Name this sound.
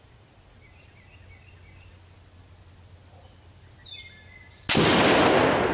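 rifle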